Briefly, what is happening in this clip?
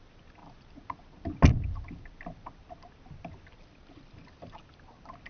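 Paddle strokes and water splashing and dripping around a stand-up paddleboard, with many small irregular splashes.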